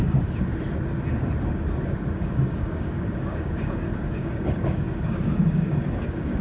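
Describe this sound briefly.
JR East KiHa 110 series diesel railcar heard from inside the passenger cabin: a steady low rumble of engine and wheels on rail, with a few scattered sharp clicks.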